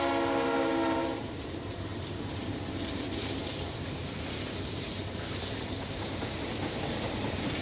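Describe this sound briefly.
Freight locomotive's multi-note air horn sounding for a road crossing: one long blast, a short pause.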